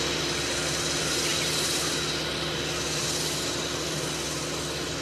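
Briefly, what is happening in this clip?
A distant farm tractor running as it works a field: a steady low engine hum under a steady hiss, growing slightly fainter as the tractor moves away.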